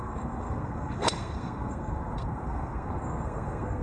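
A driver striking a golf ball off the tee: one sharp crack about a second in.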